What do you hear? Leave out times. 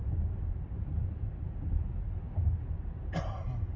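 Steady road noise inside a car cruising at highway speed: a low rumble of tyres and engine that does not change.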